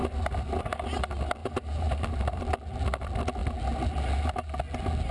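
Stunt scooter rolling across a concrete floor: a steady low rumble from the wheels, with frequent sharp clicks and knocks as the scooter and camera rattle.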